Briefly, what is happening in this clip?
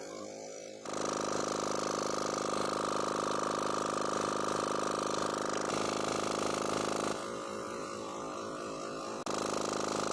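A Slime twin-cylinder 12-volt tire inflator compressor running steadily under load while pumping up a car tire. It is loud, reading about 90 dB on a sound level meter, and its tone shifts abruptly a few times.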